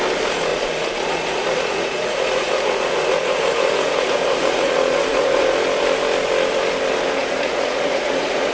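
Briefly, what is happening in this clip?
Cordless reciprocating saw cutting through a pecan tree branch, a steady sawing and motor sound with no letup.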